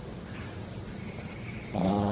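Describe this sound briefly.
Sleeping short-muzzled puppy snoring.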